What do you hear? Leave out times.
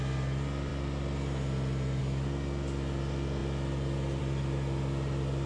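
Compact tractor engine running steadily with an even, unchanging pitch.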